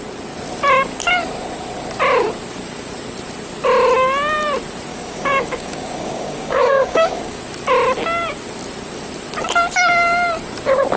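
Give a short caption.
Two house cats trading short meows and chirps back and forth, a string of brief calls that arch up and down in pitch, coming singly and in quick pairs.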